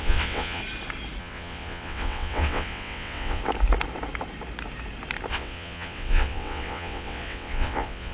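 Wind buffeting the microphone in gusts, with scattered faint clicks and knocks.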